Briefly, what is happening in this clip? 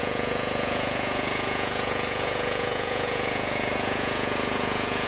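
A 12 hp generator's gasoline engine running steadily at a constant speed, fed gasoline vapour through a Pantone-style GEET vapor carburetor rather than its stock carburetor.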